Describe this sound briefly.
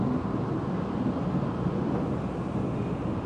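Apple packing-line machinery running: a steady mechanical din with a low hum, from the bin washer, wet bin dumper, roller conveyors and water flume.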